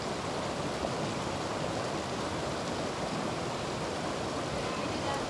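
Steady rush of a shallow, rocky river running over small rapids, with one short tick about a second in.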